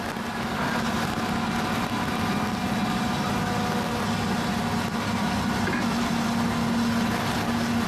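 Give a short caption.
Diesel engine of a Hitachi hydraulic excavator running steadily under load as it digs and swings buckets of soil.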